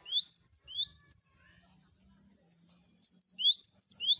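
Cinereous tit (gelatik batu) singing: two short phrases of three quick, high, down-slurred notes each, the second starting about two and a half seconds in.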